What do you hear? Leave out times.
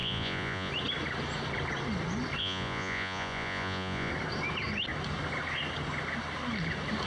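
Birds chirping: many short rising chirps come at irregular intervals over a faint steady background.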